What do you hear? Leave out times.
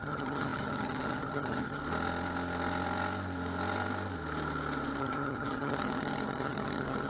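Gas Gas 450 Wild HP enduro motorcycle's single-cylinder four-stroke engine running under load on the move.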